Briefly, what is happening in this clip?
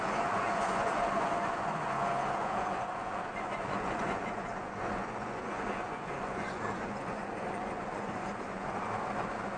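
Steady engine and road noise of a truck cruising at highway speed, heard from inside its cab, with a constant low drone.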